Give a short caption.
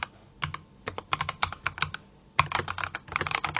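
Touch typing on a Skyloong mechanical keyboard.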